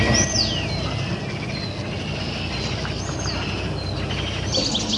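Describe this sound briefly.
Songbirds chirping and calling over a steady low background hum.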